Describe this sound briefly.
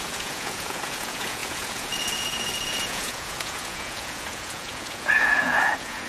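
Heavy rain pouring.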